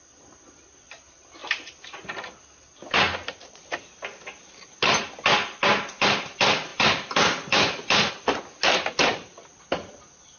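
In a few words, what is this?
hammer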